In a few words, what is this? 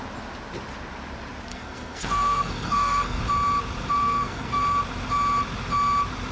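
reversing beeper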